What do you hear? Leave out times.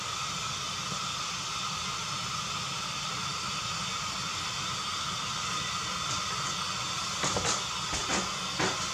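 Gas stove burner hissing steadily under a bare steel wok that is being heated to season it.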